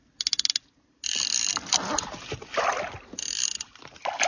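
Fly reel's click-and-pawl ratchet buzzing in three short bursts as a hooked trout is reeled in, with the fish splashing at the surface near the end.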